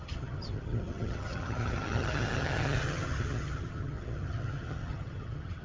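A motor vehicle passing on the road alongside, growing louder to a peak about halfway and fading again over a steady low rumble.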